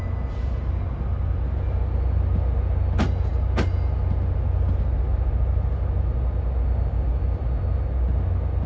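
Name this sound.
train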